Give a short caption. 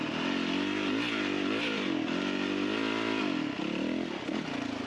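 Yamaha WR450F dirt bike's single-cylinder four-stroke engine under way, its pitch rising and falling over and over as the throttle is worked on and off.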